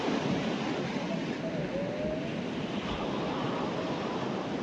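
Steady, even rushing of sea surf washing on the shore, with no single event standing out.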